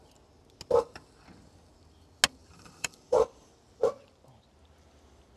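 Mostly quiet, with three short animal calls at a distance and a single sharp click about two seconds in.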